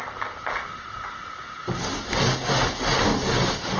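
Paint roller rolled back and forth over the kayak's deck, spreading wet enamel paint: a rough rubbing sound that starts about two seconds in.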